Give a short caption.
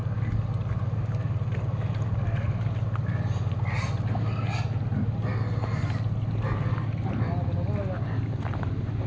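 Domestic pigs grunting and feeding, over a steady low hum.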